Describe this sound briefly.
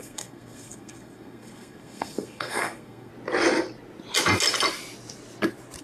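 Trading cards and clear plastic card holders being handled on a table: quiet, scattered scrapes, rubs and light taps.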